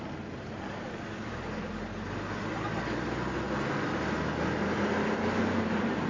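Engine and road noise of a moving bus, heard from inside the cabin, a steady hum that grows louder about two seconds in.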